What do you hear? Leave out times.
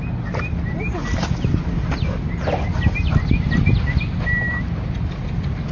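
Dogs playing and scuffling on dirt, with scattered short knocks and small noises under a steady low rumble on the microphone.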